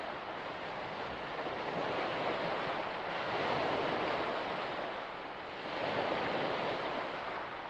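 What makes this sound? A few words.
waves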